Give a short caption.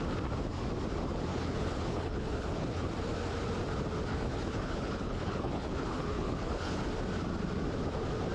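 MAN LE 280 B 4x4 truck cruising steadily on a sealed road: wind rushing over the roof-mounted microphone.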